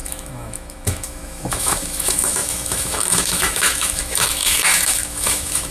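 Bubble wrap crinkling and rustling as hands tug and peel it off a box. The sound is irregular, faint at first and busier from about one and a half seconds in.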